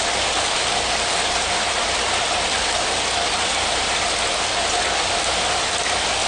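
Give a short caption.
Steady rain falling, an even hiss of drops with a couple of single louder ticks.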